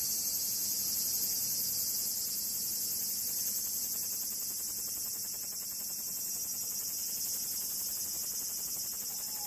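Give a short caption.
Steady, high-pitched insect chorus, a continuous hiss-like din without a break.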